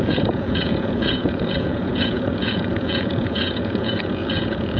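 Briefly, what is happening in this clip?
Wind rushing over the action camera's microphone and tyre noise as a bicycle rolls along a tarmac road.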